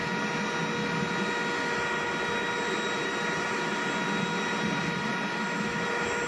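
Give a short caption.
Pirna GT028 gas turbine engine running at a constant speed: a loud, steady high whine over an even rushing noise.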